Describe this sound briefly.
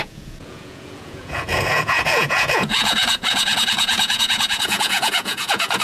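Hand saw cutting dovetails in a hardwood board: fast, even back-and-forth rasping strokes, in long runs with short pauses between cuts.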